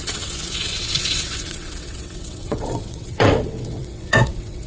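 Butter and cheese sizzling in a frying pan as a grilled-cheese flatbread is flipped with a spatula, the hiss strongest in the first second or so and then fading. Three sharp knocks come in the second half, the last near the end.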